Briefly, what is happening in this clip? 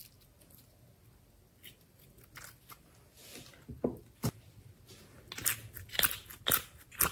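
Glossy slime being pressed, poked and squished by fingers, giving quick sticky clicks and crackling pops.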